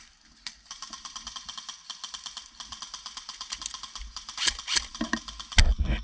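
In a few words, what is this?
airsoft gun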